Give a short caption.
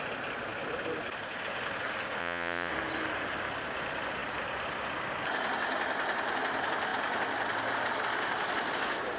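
Street ambience of traffic and vehicle engines mixed with indistinct voices, its character changing abruptly several times as the shots change.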